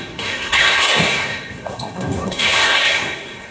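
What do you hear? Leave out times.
Stainless-steel sofa-cum-bed being folded and pushed shut.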